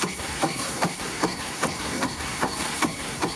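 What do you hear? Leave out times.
A radiator circumferential seam welding machine running.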